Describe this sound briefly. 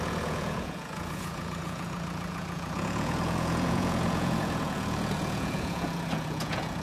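JCB 3DX backhoe loader's four-cylinder diesel engine working under load as the front bucket pushes and levels soil.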